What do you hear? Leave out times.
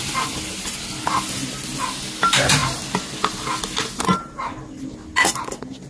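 Sautéed luffa sizzling in a pan as it is stirred with a spatula.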